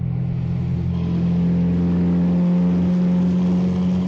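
Dodge Ram's Cummins 5.9 L turbo diesel pulling steadily at cruise, heard from inside the cab. The engine note grows louder and fuller about a second in as the truck drives into a road tunnel, then holds steady without a change in pitch.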